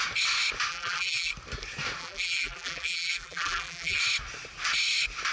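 Firefighter breathing fast and hard through a breathing-apparatus mask, the regulator hissing sharply with each breath, about one breath a second, under the exertion of a stair-tower climb.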